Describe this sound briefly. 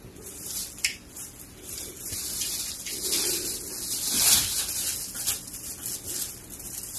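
Christmas tree branches rustling and crackling as a kitten climbs and clambers through them.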